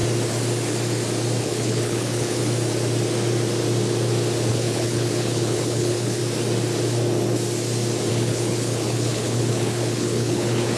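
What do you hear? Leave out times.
Gravity-feed paint spray gun hissing steadily as paint is sprayed onto plastic rocker panel covers, over a steady low hum.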